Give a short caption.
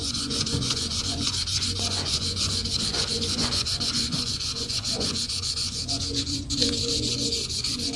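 A highlighter's felt tip scribbling quickly back and forth on paper, a steady scratchy rubbing of many short, even strokes as a sheet is coloured in.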